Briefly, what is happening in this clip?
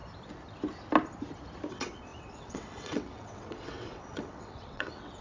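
Irregular sharp knocks and clicks of a screwdriver and wooden bird-box parts being handled and fitted on a workbench, about a dozen spread unevenly over the time. Small birds twitter faintly in the background.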